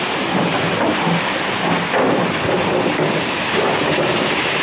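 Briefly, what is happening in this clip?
Steam locomotive sounds.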